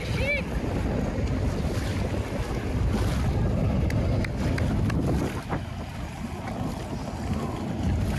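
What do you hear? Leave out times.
Wind buffeting the microphone over choppy ocean water, a steady low rumble.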